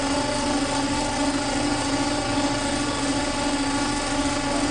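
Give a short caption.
Small wooden button accordion holding a dense chord as a continuous, unchanging drone, with a strong low note and many higher tones above it.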